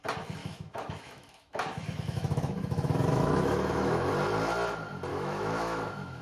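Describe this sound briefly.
1964 Honda 50 Super Cub's small single-cylinder four-stroke engine being turned over on starting fluid sprayed straight into the intake.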